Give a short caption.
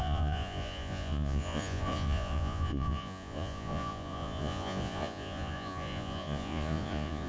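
Oigawa Railway Ikawa Line passenger train running past a station platform.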